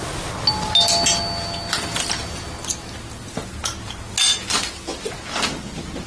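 A two-tone doorbell chime rings about half a second in and fades after about a second and a half, among scattered clicks and knocks; a sharp knock about four seconds in is the loudest.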